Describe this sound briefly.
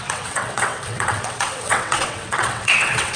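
Table tennis balls clicking off bats and tables, several rallies overlapping in quick, irregular ticks.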